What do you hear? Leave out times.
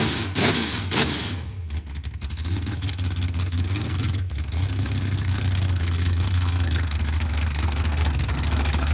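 Square-body Chevrolet pickup's engine running, mostly at idle with light revs.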